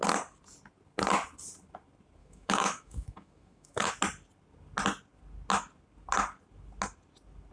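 Silicone pop-it fidget toy bubbles being pressed one after another, giving about ten short, sharp pops at an uneven pace.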